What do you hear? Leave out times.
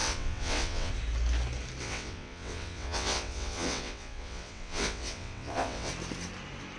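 Plastic wrapping being torn and crumpled by hand as a string-tied parcel is opened.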